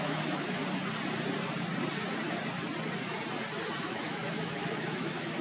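Steady background hiss with a faint low hum beneath it that is strongest in the first second or so; no distinct events stand out.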